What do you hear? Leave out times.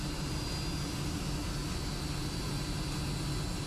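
Boeing 747-400 jet engines and airflow heard from inside the aircraft on descent to landing: a steady roar with a low hum and a faint high whine.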